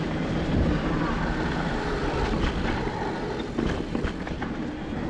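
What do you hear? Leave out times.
Riding noise of a Greyp G6.3 electric mountain bike on a trail: tyres rolling over the ground with a continuous low rumble and rattle, easing off briefly a few times.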